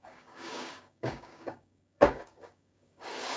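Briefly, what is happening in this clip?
Cardboard box and moulded pulp tray handled: rubbing scrapes and a couple of sharp knocks.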